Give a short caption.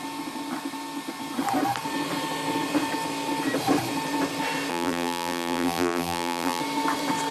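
RepRap Prusa i3 3D printer printing: its stepper motors whine in steady tones that shift pitch as the head and bed change moves, with scattered small clicks.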